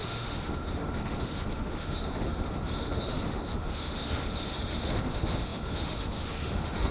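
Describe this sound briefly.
Honda Grom's small single-cylinder engine running steadily on the move, mixed with wind rushing over the action camera's microphone.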